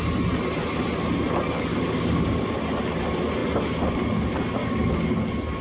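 Motor boat running at speed across choppy sea: a steady engine drone mixed with the rush of water along the hull.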